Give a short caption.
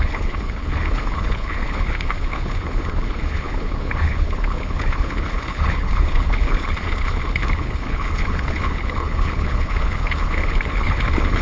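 KTM 250 XC-W two-stroke dirt bike engine running steadily at low throttle, heard through the rider's helmet camera with wind buffeting the microphone.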